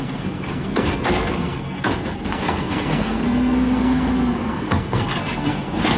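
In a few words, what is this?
garbage truck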